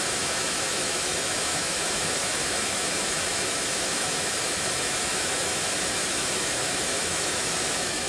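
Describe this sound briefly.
Daewoo Nexia heater blower motor spinning its squirrel-cage fan at full speed on the bench off a battery.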